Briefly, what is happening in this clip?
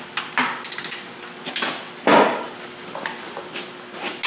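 Click-type torque wrench on the main cap bolts of a Ford FE V8 block, breaking with sharp metallic clicks as each bolt reaches the 70 ft-lb setting. About a dozen clicks come at irregular spacing, each with a short ring.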